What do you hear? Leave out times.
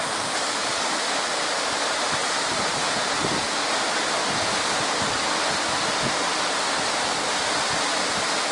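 Waterfall with two streams plunging into a rock pool: a steady, loud rush of falling water.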